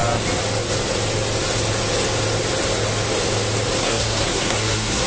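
Engine and road noise heard from inside a moving bus: a steady low rumble that swells and eases, under an even hiss.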